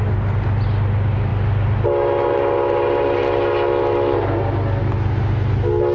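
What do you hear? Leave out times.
Train air horn sounding a chord in a series of long blasts.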